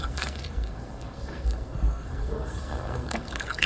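Water sloshing and dripping in a steel bowl as a carved watermelon is handled in it and lifted out, with scattered wet squishes and a cluster of sharper splashes near the end.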